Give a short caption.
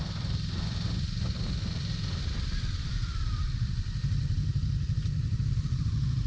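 Motorcycle engine running steadily at low speed on a dirt track, a constant low drone with wind and road noise on the bike-mounted microphone.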